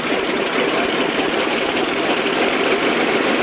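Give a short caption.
Pratt & Whitney R-2800 radial engine of an FG-1D Corsair running on the ground with its propeller turning, a loud steady sound.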